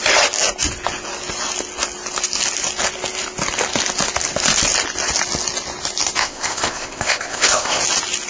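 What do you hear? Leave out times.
Hands crinkling, tearing and handling the plastic wrap and cardboard of a trading-card mini-box, with irregular crackles, rustles and small taps as it is opened.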